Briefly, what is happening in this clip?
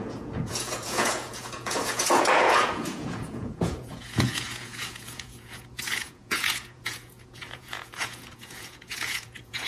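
Plastic spoon stirring and scraping grout powder and water in a plastic bowl, in many short, irregular scraping strokes.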